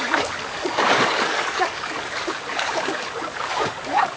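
River water splashing and churning as people swim and wade quickly through it, with the biggest splashes at the start and about a second in.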